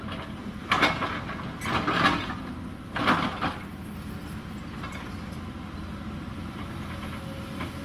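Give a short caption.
Hyundai 220 excavator's diesel engine running steadily under hydraulic digging load.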